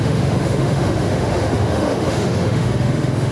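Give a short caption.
Motorcycle riding through city traffic: a steady engine drone with road and wind noise, strongest in the low range and unbroken throughout.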